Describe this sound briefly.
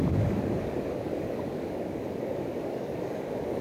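Ocean surf washing on the beach with wind buffeting the microphone: a steady rushing noise that swells and eases.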